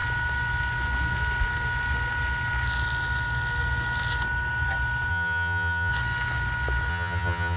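Stick welding arc crackling steadily as the rod runs a weld along a seam of thick steel plate. A steady high whine of a few tones runs under it throughout.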